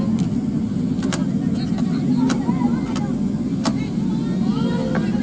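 Pitch-side ambience of an outdoor football match: a steady low hum, with a few sharp knocks scattered through it, and faint shouts from players near the end.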